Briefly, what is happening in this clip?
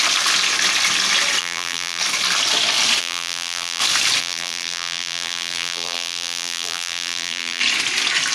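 Hot oil sizzling steadily in a frying pan as fried chicken pieces are lifted out with a slotted spoon.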